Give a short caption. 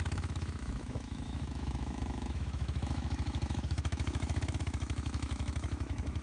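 Motorcycle engine running steadily as the bike is ridden along a rough dirt road.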